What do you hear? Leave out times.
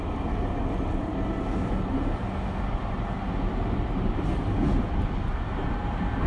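Running sound of a JR East E231 series electric train heard inside a motor car: a steady rumble of the wheels on the track, with faint whine from the traction motors and VVVF inverter that shifts slowly in pitch.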